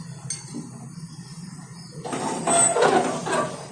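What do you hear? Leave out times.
Metal kadai being shifted on a gas stove's burner grate.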